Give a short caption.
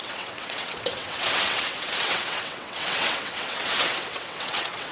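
A large plastic bag rustling and crinkling as it is pulled open and handled, in several uneven swells with a couple of small clicks.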